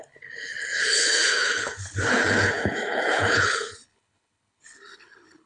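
A person breathing out long and heavily, a breathy rush in two parts with a few soft low thumps in the second.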